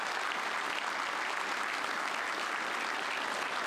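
Audience applauding: many people clapping together, steady and sustained.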